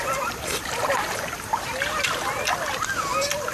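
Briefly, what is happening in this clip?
A cooked shrimp being peeled by hand, its shell crackling and tearing with a few sharp snaps, and eating noises.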